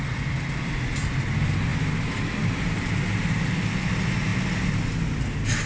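Fire engine's engine running steadily as the truck drives, heard from inside the cab, with a short hiss about five seconds in.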